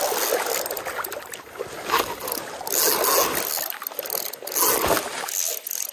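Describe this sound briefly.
Stream water sloshing and splashing around the legs of someone wading after a hooked fish, swelling and easing as they move.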